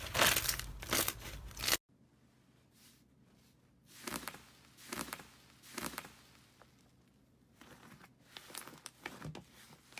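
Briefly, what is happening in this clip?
Hands squeezing, kneading and stretching slime: dense runs of sticky clicks and crackles, in several stretches with brief quiet breaks between them.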